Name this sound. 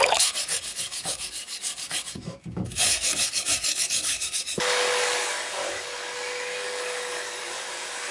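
wire brush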